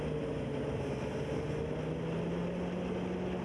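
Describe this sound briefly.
Sakpattana KM-D No.2 combine harvester with its 220 hp turbo diesel running while it cuts rice: a loud, steady mechanical drone.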